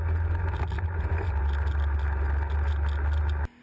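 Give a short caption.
Can-Am 1000 V-twin ATV riding over rough ground, loud engine rumble mixed with wind buffeting on the mounted camera and a few clicks.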